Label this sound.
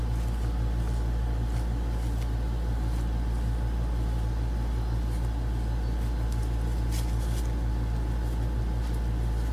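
hum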